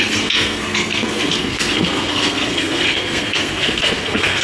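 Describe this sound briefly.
Whitmor slim wire-shelf rolling cart rattling and clicking on its small casters as it is pushed across a tile floor, with many irregular small clicks.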